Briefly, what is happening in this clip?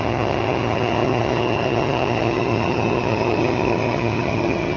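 Elevated light-rail train running along a concrete viaduct: a steady running noise with a high whine that slowly falls in pitch.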